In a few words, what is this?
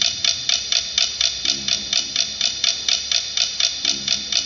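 ticking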